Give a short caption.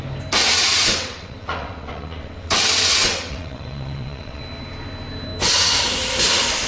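Tormach 1100-series CNC mill changing tools.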